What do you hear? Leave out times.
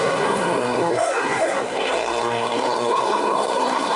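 Large bus passing close by with its engine running.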